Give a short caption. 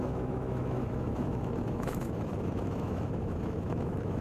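Scooter engine running through traffic, its pitch falling several times as it slows.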